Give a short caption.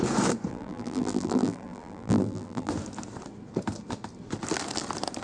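A cardboard shipping case being opened and the hobby card boxes inside handled: irregular scraping, rustling cardboard and knocks as boxes are slid out and set down on a table.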